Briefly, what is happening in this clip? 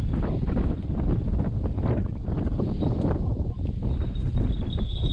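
Wind buffeting the microphone while walking along a woodland path, with scattered footstep crunches.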